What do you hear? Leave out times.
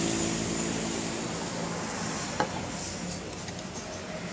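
A motor vehicle passing by.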